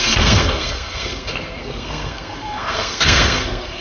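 White-breasted waterhens calling in a cage: two loud, harsh bursts, one just after the start and another about three seconds later, each dying away quickly.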